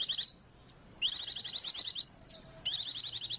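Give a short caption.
White-eyes (pleci) singing.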